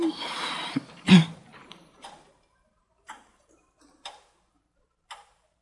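A wall clock ticking slowly, about one tick a second. Near the start there is a breathy sigh and a brief throat sound.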